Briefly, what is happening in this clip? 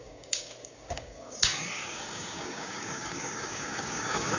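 Small handheld torch: three sharp clicks.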